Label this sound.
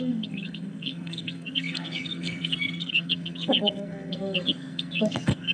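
chicks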